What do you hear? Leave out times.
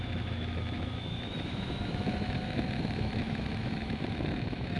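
Sport motorcycle running at road speed through a series of curves, with wind on the microphone.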